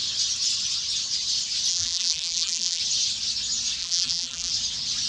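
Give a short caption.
A large flock of small birds chattering and squealing together, a dense, steady, high-pitched chorus.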